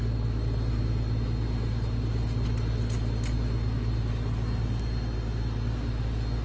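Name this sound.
printer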